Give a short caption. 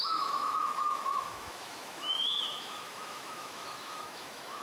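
Oriental magpie robin singing.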